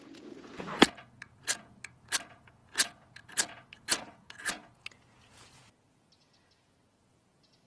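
Hatchet chopping wood on a tree stump: sharp cracking strikes, several close together at first, then a steady run of about seven blows roughly every half second. It goes quiet about five and a half seconds in.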